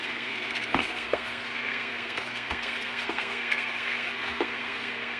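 Plastic wrapping rustling and a few light knocks against a cardboard box as wrapped items are lifted out, over a steady background hiss.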